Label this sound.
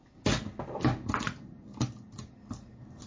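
chainsaw parts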